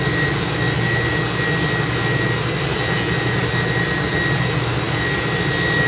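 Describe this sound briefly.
Steady whooshing machine noise with a thin high whistle held over it, inside a mobile dog-grooming van.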